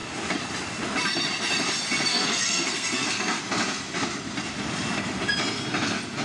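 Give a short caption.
Freight train cars rolling steadily past: a continuous rumble of steel wheels on rail with repeated clickety-clack as the wheels pass over rail joints.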